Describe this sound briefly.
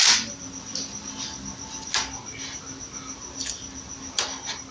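Adhesive tape being pulled off its roll in two rough bursts.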